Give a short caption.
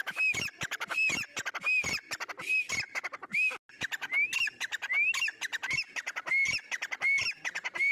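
Grey francolin (teetar) calling.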